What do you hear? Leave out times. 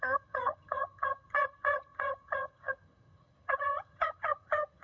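Turkey hen yelps imitated by a man's voice with no call, to draw in a gobbling tom.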